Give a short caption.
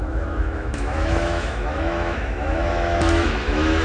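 Hedge trimmer running outside, revving up and down over and over so its pitch keeps rising and falling, over a steady low rumble.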